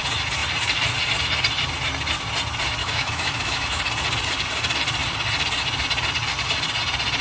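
Aluminium pressure cooker venting steam at full pressure: a steady hiss from the weighted vent valve, with a fast, fine rattle of the weight.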